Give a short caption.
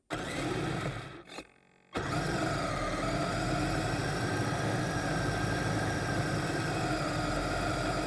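Kyosho Blizzard RC snowcat with upgraded electric motors and metal tracks, driving and pushing snow with its plow blade: a steady motor whine over a rough running noise, cutting out briefly several times as it stops and starts again.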